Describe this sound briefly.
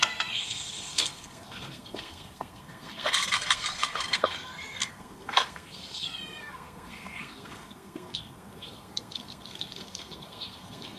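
Cat giving short, high, falling mews now and then, amid scattered clicks and taps.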